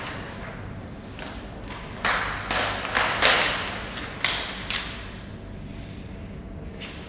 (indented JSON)
{
  "title": "Buntentor, Bremen, Deutschland - bremen, schwankhalle, foyer",
  "date": "2012-06-13 18:40:00",
  "description": "Inside the Theatre foyer. The sound of plastic colour folio being rolled, finally a door.\nsoundmap d - social ambiences and topographic field recordings",
  "latitude": "53.07",
  "longitude": "8.81",
  "altitude": "7",
  "timezone": "Europe/Berlin"
}